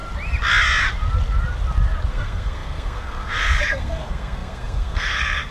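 A corvid cawing three times, short harsh calls spaced a couple of seconds apart, over a steady low wind rumble on the microphone and faint thin whistled notes of smaller birds.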